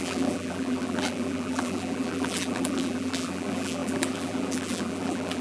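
Oracle cards being dealt and laid down on a cloth-covered table: soft slides and light taps with a few sharper clicks, over a steady low hum.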